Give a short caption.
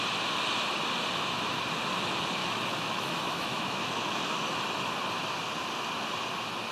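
Steady rush of ocean surf and wind on the nest camera's microphone, even and unbroken.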